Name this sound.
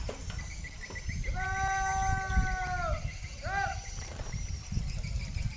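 shouted command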